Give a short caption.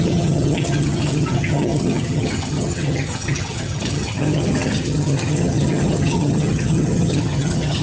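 Heavy monsoon rain: a steady hiss of downpour and runoff pouring off a roof edge onto a concrete patio and a pool.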